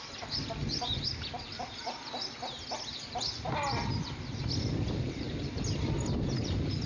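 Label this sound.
chicken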